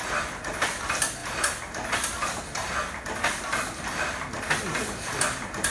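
Automatic platen letterpress press running, its mechanism clacking in a steady rhythm of a few strokes a second.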